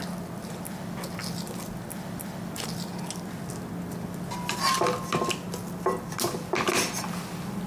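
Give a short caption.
Raw chicken breast pieces being handled and set into a pot: a quiet stretch over a faint steady hum.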